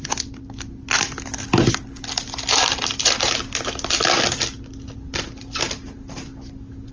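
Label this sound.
card pack wrapper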